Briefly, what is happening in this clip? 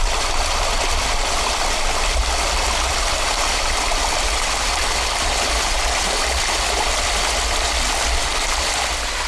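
Small waterfall spilling into a pool: a steady rush of water, broken by a few brief low rumbles.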